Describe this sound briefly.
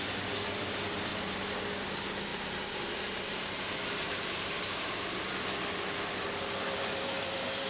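Claas Lexion combine harvesters' diesel engines running steadily as the machines drive past on the road.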